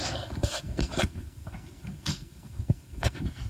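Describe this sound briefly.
Footsteps on a wooden floor.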